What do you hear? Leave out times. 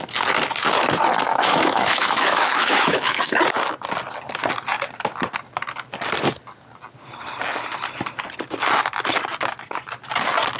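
Inflated latex twisting balloons handled and twisted as two tails are tied together.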